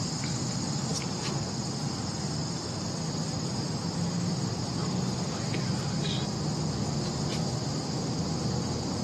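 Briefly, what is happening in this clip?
Steady, faint chorus of insects such as crickets, a continuous high-pitched trill with a few faint clicks.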